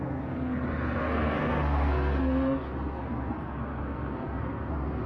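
A car passing on the road: engine and tyre noise that swells to a peak about one and a half seconds in, then fades back to a steady traffic hum.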